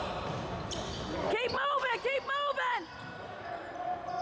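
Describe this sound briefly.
Basketball shoes squeaking on a hardwood gym floor in about six short bursts of squeals, over a steady background of spectators' voices in a large hall.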